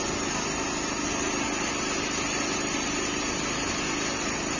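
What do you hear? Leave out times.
MTZ Belarus walk-behind tractor's small engine running steadily as it drives along the road, heard from the seat behind it with road and wind noise.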